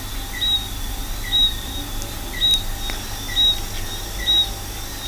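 A faint short two-note high chirp, repeating about once a second, over a steady low hum.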